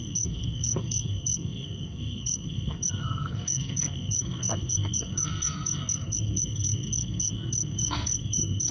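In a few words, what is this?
insects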